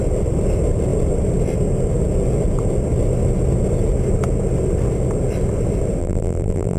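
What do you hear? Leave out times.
Steady wind and road noise in a car moving at speed with its side window partly open.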